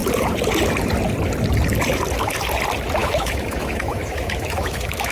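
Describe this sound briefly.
Small sea waves lapping and trickling among shoreline rocks, with a stream of small splashes and a low wind rumble underneath.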